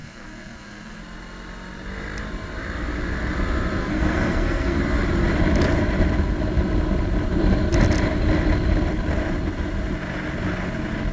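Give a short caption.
Motorcycle engine running on the road with wind rushing past, heard from on the bike.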